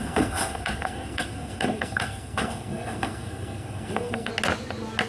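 Chef's knife cutting beef chuck roast into pieces, the blade knocking the cutting board in sharp, irregular taps, about two to three a second, with a short pause about three and a half seconds in.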